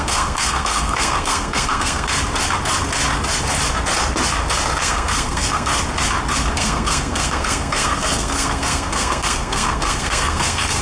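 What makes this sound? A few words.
spray bottle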